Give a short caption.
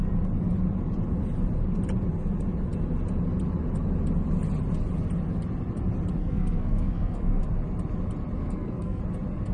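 Steady driving noise heard from inside a moving car's cabin: low tyre-and-road rumble with engine drone.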